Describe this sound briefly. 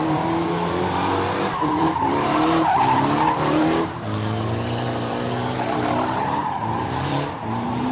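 Drift car's SR20 four-cylinder engine revving, its pitch rising and falling again and again, with tyres skidding on the asphalt.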